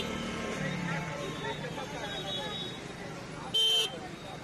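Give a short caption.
Busy street noise with a crowd's voices and several short vehicle horn honks.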